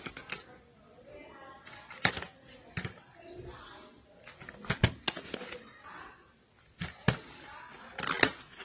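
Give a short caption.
A plastic DVD case being handled and opened and the disc taken out: a string of irregular clicks, snaps and knocks.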